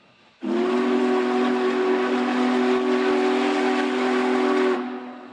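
Union Pacific Big Boy 4014's steam whistle blows one long blast of about four seconds. It is a loud chord of several steady tones over a hiss of steam, and it tails off near the end.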